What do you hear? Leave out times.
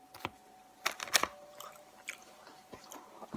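A person chewing a mouthful of crispy, oven-browned burrito.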